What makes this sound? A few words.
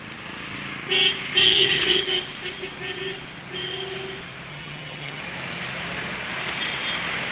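vehicle horn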